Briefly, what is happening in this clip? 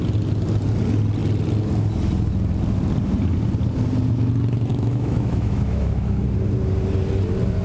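A steady stream of cruiser and touring motorcycles riding slowly past close by, one after another, their engines running low and loud with the pitch shifting as each bike goes by.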